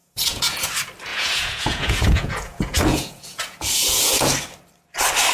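A large folded paper sheet being unfolded and turned over by hand: crackling rustles broken by several sharp paper snaps, then, about four and a half seconds in, a steady rustle as the sheet is smoothed out.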